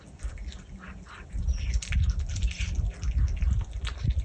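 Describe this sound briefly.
Cat licking and chewing at a razor clam: a run of quick small wet clicks.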